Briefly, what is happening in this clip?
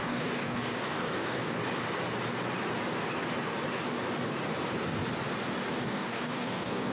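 Open-field ambience: an insect buzz that comes and goes, over a rapid, high, steady insect chirping.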